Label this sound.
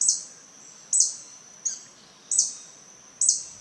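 hummingbird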